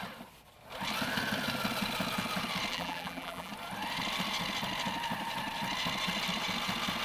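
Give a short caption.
Electric sewing machine stitching marine canvas, its needle pounding in a fast, even rhythm as the motor speeds up and slows down.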